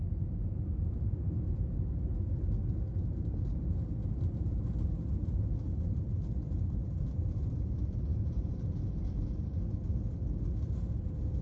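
Cabin noise inside an Airbus A320-200 airliner: the steady, loud low rumble of the jet engines and airflow, with a faint steady hum.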